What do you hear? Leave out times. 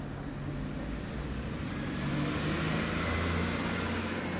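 Double-decker diesel buses pulling away and passing close in street traffic: engine running under load, a rising whine as one moves off, and several short high squeaks.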